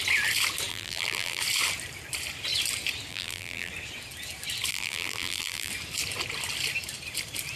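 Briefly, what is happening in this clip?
A cast net being pulled in and shaken in shallow pond water: irregular splashing and dripping.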